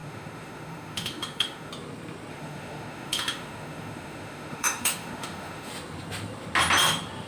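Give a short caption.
A metal spoon clinking and tapping against a small bowl and a cooking pan in short, separate clinks, a few at a time with gaps between.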